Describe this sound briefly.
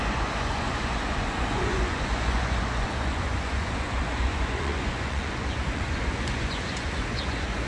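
Steady city street ambience of road traffic, a continuous low rumble with a haze of tyre and engine noise.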